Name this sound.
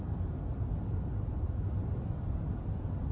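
car interior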